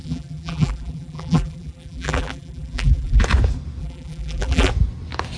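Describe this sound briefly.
Seam ripper cutting the stitches of a leather handbag's fabric lining: a run of irregular sharp snaps as the threads part, with the lining fabric tearing as it is pulled loose.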